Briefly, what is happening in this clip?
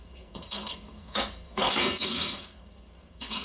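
Metal tongs and cookware clicking and clattering.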